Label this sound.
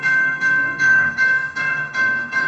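crossing bell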